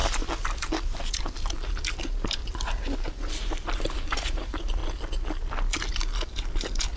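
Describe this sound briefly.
Close-miked eating sounds.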